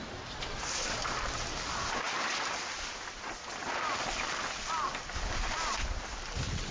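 Tent fabric and a plastic groundsheet rustling and swishing as they are handled and dragged, in several surges, with a sharp click just after the start. A few short high squeaks come in the second half.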